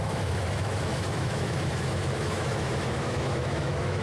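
Several dirt late model race cars running together around a clay oval, their V8 engines making loud, steady, continuous engine noise.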